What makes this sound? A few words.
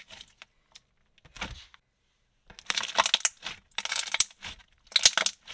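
slime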